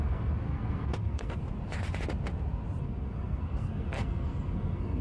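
Steady low rumble with a cluster of sharp clicks between about one and two and a half seconds in, and one more click about four seconds in.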